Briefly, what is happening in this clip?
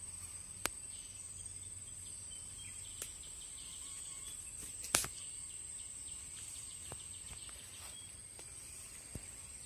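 Steady, high-pitched chorus of insects such as crickets, with a few sharp clicks.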